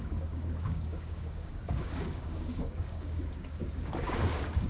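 Steady low rumble of wind and water around a boat on open sea, with a short rushing, splash-like burst of noise about four seconds in.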